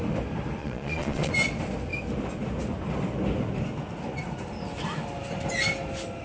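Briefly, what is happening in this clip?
Kawasaki Nippon Sharyo C751B metro train heard from inside a moving carriage: a steady rumble of wheels on rail under a faint motor whine, with occasional sharp knocks from the wheels, which the uploader says have flat spots.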